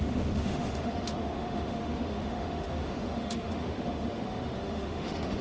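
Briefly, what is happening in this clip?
Steady rumble of a tour coach's engine and tyre noise heard from inside the cabin at cruising speed, with a faint steady whine and a few light clicks or rattles.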